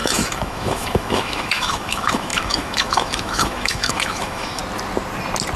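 Close-miked eating: a person biting into crunchy food and chewing it, heard as a run of irregular crisp crunches and mouth clicks.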